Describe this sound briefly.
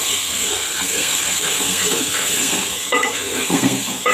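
Raw chicken pieces sizzling in hot oil and tomato-onion masala in a metal pot, the searing stage of the curry.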